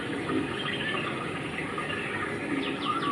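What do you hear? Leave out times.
Small birds chirping over a steady rushing background.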